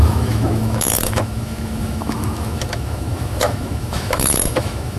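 Ratchet wrench clicking in three short bursts as the front fork's pinch bolts are tightened.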